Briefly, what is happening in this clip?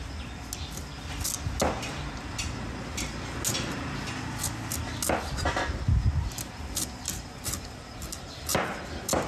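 A cleaver slicing the rind off a pumpkin on a wooden cutting board, giving irregular sharp knocks as the blade strikes the board, a few louder than the rest.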